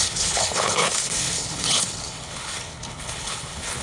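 Dry brush and twigs crackling and snapping as branches are pushed aside and prodded with a stick, with a cluster of sharp snaps about a second in and another near two seconds.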